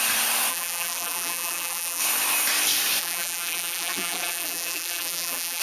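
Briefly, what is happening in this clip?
Hand-held shower head spraying water steadily: a constant rushing hiss with a faint steady hum underneath.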